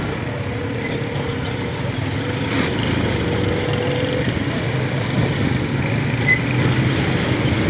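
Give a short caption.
Riding a small motorcycle in city traffic: its engine runs steadily under road and wind noise.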